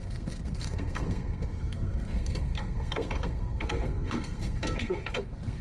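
Bread machine being handled: a run of short plastic and metal clicks and rattles as the bread pan and kneading paddle are moved in their housing, over a steady low hum.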